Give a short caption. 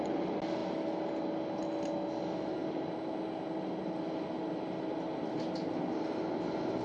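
SNK CNC lathe running through a machining cycle: a steady mechanical hum with a constant whine.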